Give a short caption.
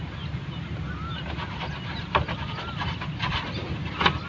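Soft cloth wiping polish off a motorcycle's front fender, with a few light taps and clicks scattered through. Several short, faint bird chirps are heard in the background.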